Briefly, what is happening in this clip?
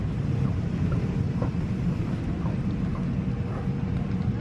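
Airliner cabin ambience while passengers disembark: a steady low rumble of the cabin air and ventilation, with scattered small clicks and knocks and faint voices.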